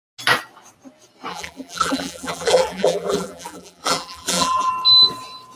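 Kitchen pans, bowls and utensils clinking and clattering on a counter, with a pan or bowl ringing on after a sharp knock about four and a half seconds in. A short high beep follows from the induction cooktop's touch control being pressed.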